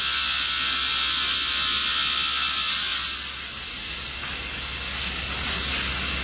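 Multi-blade panel rip saw cutting a wooden board: a loud, steady hiss of the blades through the panel that eases off about three seconds in as the cut finishes, leaving the saw running.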